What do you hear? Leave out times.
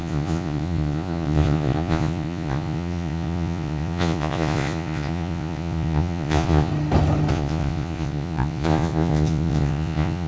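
Rear-loader garbage truck's diesel engine idling with a steady hum.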